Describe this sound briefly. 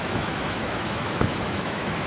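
Waterfall cascading over boulders: a steady rushing that slowly grows louder.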